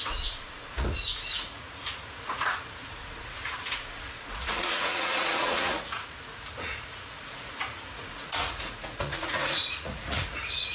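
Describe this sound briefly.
A heavy laminated timber beam being manhandled into place: knocks and low thumps as it bumps against the frame and floor.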